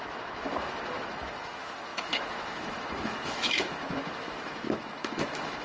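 Hands breaking up and crumbling compacted, damp beetle-breeding substrate in a plastic bin: soft rustling, with a few short scrapes and crunches, the loudest a little past the middle, over a steady hiss.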